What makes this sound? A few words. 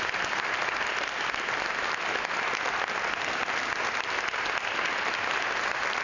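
applause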